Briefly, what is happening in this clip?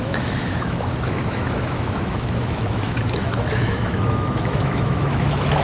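Steady ocean surf and wind noise.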